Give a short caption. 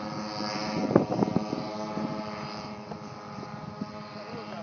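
Engines of a giant multi-engine radio-controlled foam airplane droning as it flies overhead.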